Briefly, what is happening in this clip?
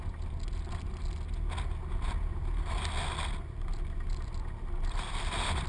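Jeep Wrangler driving on snow-covered roads: steady engine and road rumble, with wind gusting over the camera's microphone in waves.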